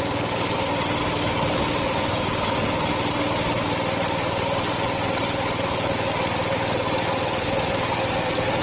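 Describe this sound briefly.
Coleman BT200X mini bike's 196cc single-cylinder four-stroke engine running steadily at light throttle while the bike is ridden, its pitch holding even with no revving.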